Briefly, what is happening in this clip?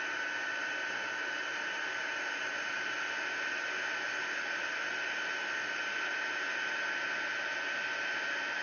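Handheld craft heat gun running steadily, a high motor whine over a rush of blown air.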